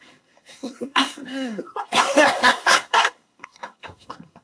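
A young man's loud, harsh vocal outbursts without words: one burst about a second in, then a quick run of about six bursts a little after two seconds in.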